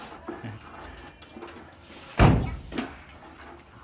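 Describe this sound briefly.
A stick stirring salt water in a plastic bucket.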